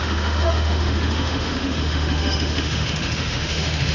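An engine idling steadily, a low even hum that does not change.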